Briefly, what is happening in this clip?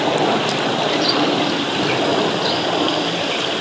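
Steady rushing noise of river water flowing.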